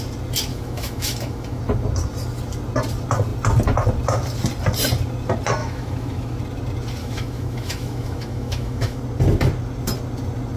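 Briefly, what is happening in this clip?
Kitchen sounds at a stove with pots cooking.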